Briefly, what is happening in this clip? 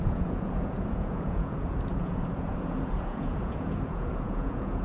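Small songbirds giving short, high, thin call notes, about a dozen scattered singly and in pairs, over a steady low background noise.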